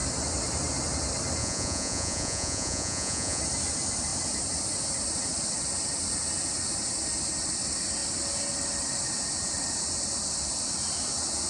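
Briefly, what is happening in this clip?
A Hokuriku Shinkansen bullet train passing at speed on its viaduct in the distance.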